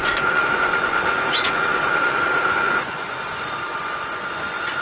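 Steady high machine whine over a noisy hum of airfield equipment, with a few sharp metallic clicks as an aircraft rocket pod is handled. The sound drops quieter about three seconds in.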